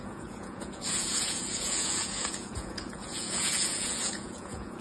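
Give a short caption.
A small blade scraping and cutting through a scored block of hard soap.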